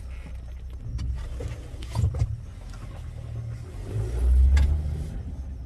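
A car's engine running at low speed: a steady low rumble that swells for a moment about four and a half seconds in. A few light knocks come through, at the start and about halfway.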